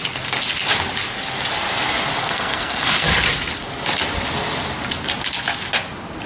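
Dry cut branches and twigs rustling and crackling as they are handled, with one heavier thump a little over two and a half seconds in.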